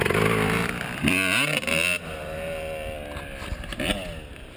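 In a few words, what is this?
motorcycle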